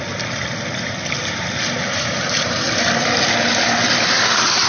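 Twin brushed 795 electric motors of an RC model boat whining while the hull hisses through the water, growing steadily louder as the boat comes in close. One brief thump about four and a half seconds in.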